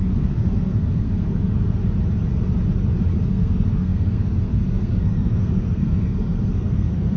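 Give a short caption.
Boeing 787-9 cabin noise heard from a window seat during the climb after takeoff: a steady, loud low rumble of jet engines and airflow.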